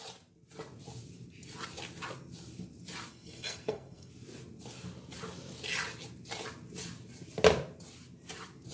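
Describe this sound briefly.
Wooden spoon stirring and scraping a dry, crumbly flour-and-nut mixture in a metal pan, with irregular scrapes and knocks against the metal.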